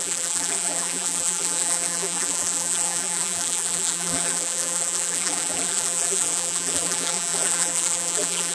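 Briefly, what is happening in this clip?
Vacuum cleaner running steadily, its floor head pushed over carpet: a constant rush of air with a steady high whine from the motor.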